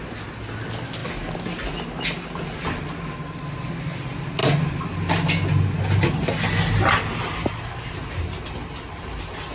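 Schindler hydraulic elevator cab: a sharp click about four and a half seconds in, then a low hum with small squeaks and knocks for a couple of seconds, ending in a thump, typical of the car doors closing after a floor is selected.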